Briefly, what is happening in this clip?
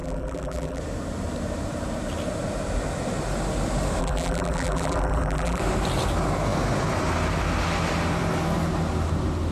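Two-car electric rack-railway train of the Drachenfels Railway passing close by below.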